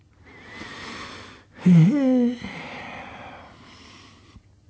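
A man's voice between recited lines: a breath drawn in, then a short, loud voiced sigh about two seconds in, trailing into a long breathy exhale.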